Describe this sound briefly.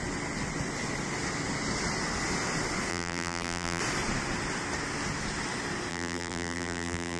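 Steady sea noise of waves washing over harbour breakwater rocks, mixed with the engines of small outrigger fishing boats motoring past.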